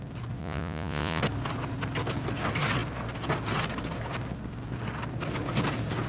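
A steady low machine hum under dense, irregular crackling and snapping.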